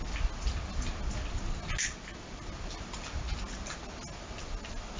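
A lighter struck once with a sharp click about two seconds in, to relight a tobacco pipe, among faint small ticks.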